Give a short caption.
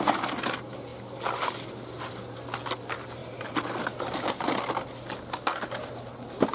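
Blister-packed Hot Wheels cards being flipped through and pulled from a plastic tub: irregular clicks, taps and rustles of card and plastic packaging, over a steady low hum.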